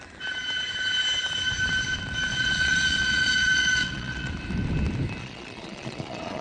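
Light-rail train's horn sounding one long, steady, high-pitched blast that cuts off abruptly after about three and a half seconds. The low rumble of the approaching train follows.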